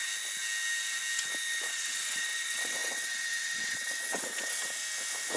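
Milling machine spindle running with a drill bit cutting down into a steel vise shaft, drilling the hole for a taper pin. A steady high whine runs throughout, with irregular crackles from the cutting and chips that come more often in the second half.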